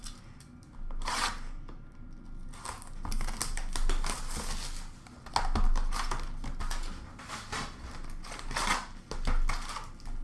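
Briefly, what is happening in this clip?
Foil wrappers of trading-card packs being torn open and crinkled, with cards handled and shuffled: a run of short rustles and rips with brief pauses between them.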